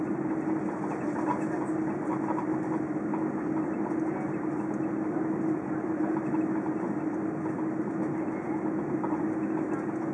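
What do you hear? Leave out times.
Steady cabin drone of an Airbus A330 taxiing out, its engines near idle: an even rushing noise over a constant low hum.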